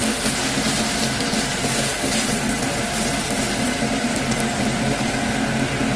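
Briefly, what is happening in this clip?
Rice and meat sizzling in a frying pan over a steady low hum.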